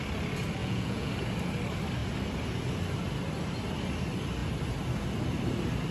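Busy street ambience: a steady rumble of traffic with a faint background hubbub of voices.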